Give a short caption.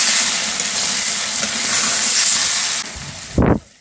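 Chicken curry sizzling and bubbling in a metal pan as a spatula stirs it.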